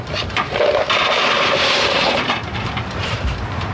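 Powder-coated 9 mm cast bullets poured from a plastic shaker container onto a wire mesh tray. A dense rattling clatter starts about a second in and lasts about a second and a half, then tails off into scattered light clicks as the bullets settle.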